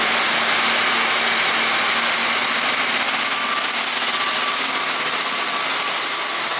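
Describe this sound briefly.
Heavy snow-removal machinery running steadily: the diesel engines of a rotary snowplow on a wheel loader, throwing snow from its chute into a dump truck, and of a Caterpillar wheel loader working alongside.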